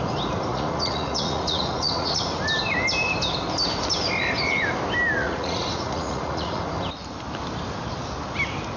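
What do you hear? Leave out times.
Small songbirds chirping and singing over a steady background hiss, in scattered short calls and phrases, ending in a fast run of repeated notes that grows louder.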